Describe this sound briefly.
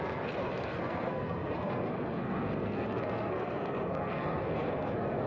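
Jet noise from two F-15 Eagle fighters' twin turbofan engines in flight.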